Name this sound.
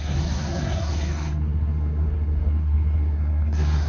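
engine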